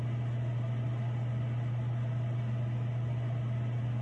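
A steady low hum with a faint hiss behind it, unchanging throughout.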